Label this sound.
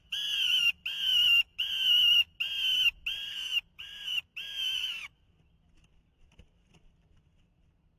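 falcon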